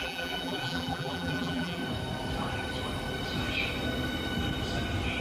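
Southeastern Highspeed Class 395 electric multiple unit moving slowly past along the platform. Its traction equipment gives a steady high whine over the low rumble of the wheels on the rails.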